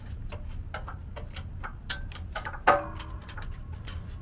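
Hand-pumped hydraulic bottle-jack shop press loading up against a wheel hub seized in its front wheel bearing: a string of irregular sharp metallic clicks and ticks from the pump handle and the loaded parts, with a louder knock about three seconds in.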